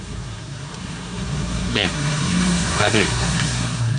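A motor vehicle's engine running steadily as a low hum, growing louder about halfway through.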